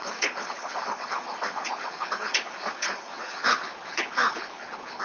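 Small flock of domestic ducks with hens among them, giving faint scattered quacks and low calls mixed with many short, sharp clicks.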